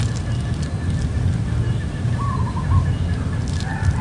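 Birds calling: a short run of chirps about two and a half seconds in, then a rooster beginning to crow near the end, over a low steady background rumble.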